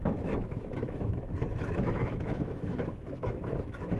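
Horse-drawn sleigh on the move over packed snow: irregular clicking and knocking over a steady low rumble.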